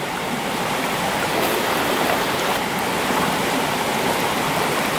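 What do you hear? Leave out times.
Limestone stream water flowing steadily, an even rushing with no distinct splashes.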